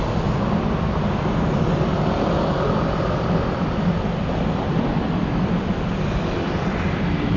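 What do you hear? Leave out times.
Road vehicle driving noise: a steady low rumble of engine and tyres.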